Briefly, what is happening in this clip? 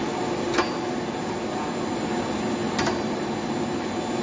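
Steady running hum of a plastic film blowing machine and its film winder.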